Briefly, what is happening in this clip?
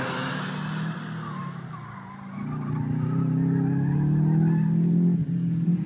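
Two rally cars, a Subaru Impreza leading, driven hard round a tarmac track: engines revving up and down through the bends.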